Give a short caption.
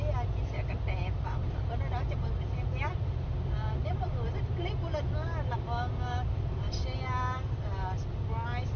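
A woman talking over the steady low rumble of tyre and road noise inside an electric car's cabin at motorway speed, with no engine note under it.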